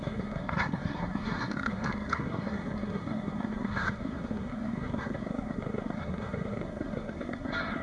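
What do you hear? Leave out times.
Yamaha RXZ's two-stroke single-cylinder engine running steadily at low revs.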